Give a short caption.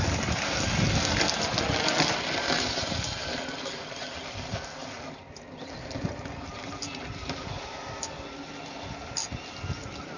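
Radio-controlled rally car driving and sliding through snow, its motor and spinning tyres heard at a distance, with wind on the microphone.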